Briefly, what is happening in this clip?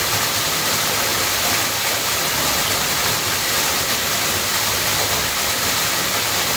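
Small waterfall falling from a rock ledge into a shallow pool: a steady, even rush of splashing water.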